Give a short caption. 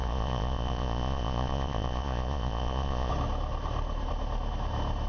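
Piper Cherokee's four-cylinder engine and propeller running at low taxi power, heard from inside the cockpit.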